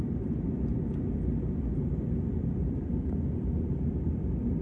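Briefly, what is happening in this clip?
Airbus A320 in its climb after takeoff, heard inside the cabin: a steady, loud low rumble of engines and airflow that holds even throughout.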